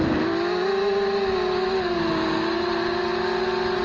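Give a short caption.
Electric motor and propeller of a Minion FPV model plane, heard close-up from its onboard camera: a steady buzzing whine whose pitch rises and falls gently with throttle.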